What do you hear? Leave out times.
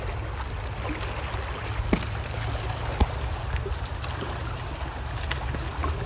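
Running stream water under a steady low wind rumble on the phone's microphone, with scattered small clicks and ticks.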